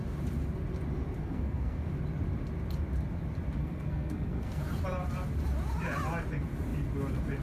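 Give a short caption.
Steady running rumble of a Class 170 Turbostar diesel multiple unit, heard from inside the passenger saloon as the train travels along the line.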